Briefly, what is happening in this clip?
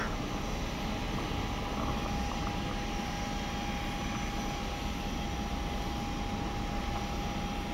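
Steady drone of jet aircraft and ground equipment on an airport apron, with a constant whine.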